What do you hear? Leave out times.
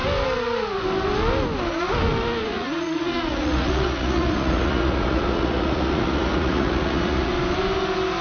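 SRD250 V3 Storm racing quadcopter's electric motors and propellers whining.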